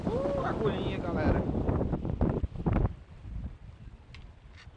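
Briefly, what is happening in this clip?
Wind buffeting the microphone in uneven gusts, over surf washing and breaking against the boulders of a rock jetty.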